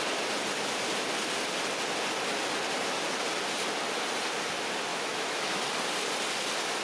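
Ocean surf: a steady rush of waves breaking on the beach.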